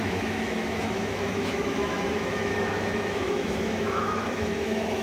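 Steady drone of a Vande Bharat Express coach's air-conditioning and onboard equipment, with a low electrical hum, while the train stands at the platform.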